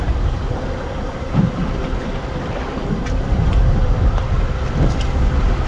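Wind buffeting the microphone aboard a small motorboat on choppy sea, a loud steady low rumble with a faint steady engine hum running through it.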